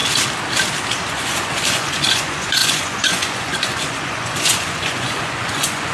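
Dry leaf litter and twigs crackling and snapping in short, irregular clicks as someone moves and handles the forest floor, loudest a little after two and a half seconds in, over a steady background hiss.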